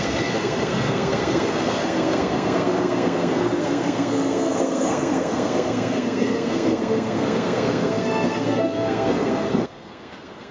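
A JR West 115 series electric train pulls into the platform and runs alongside. There is a loud steady rumble and clatter of wheels on the rails, with several steady whining tones over it. The sound stops abruptly about nine seconds in, leaving a much quieter background.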